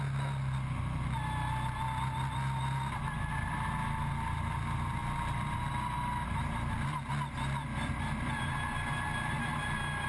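Stock Car Brasil race car's V8 engine running steadily, heard from inside the cockpit as the car comes in for a pit stop. Its pitch creeps slowly upward, with a short break about seven seconds in.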